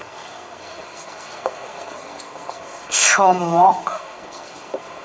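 Marker pen writing on a whiteboard: faint scratching with a few small taps of the pen tip. A little past halfway, a woman's voice draws out one word for about a second.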